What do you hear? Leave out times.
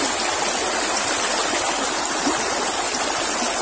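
Shallow river water rushing over rocks.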